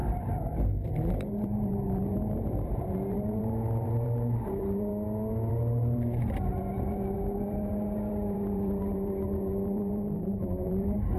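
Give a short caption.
Mazda RX-8's twin-rotor Renesis rotary engine revving hard, its pitch rising and falling again and again as the car is thrown through donuts and drifts, heard from inside the cabin.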